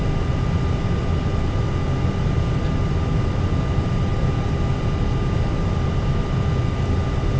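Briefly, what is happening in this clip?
Steady cockpit noise of an Airbus A320 on the ground before engine start: a constant low rumble with a few steady high whines from the aircraft's ventilation and auxiliary power unit, unchanging throughout.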